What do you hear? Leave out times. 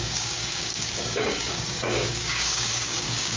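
Spiced raw egg sizzling in hot oil as it is spooned into potato rings in a frying pan.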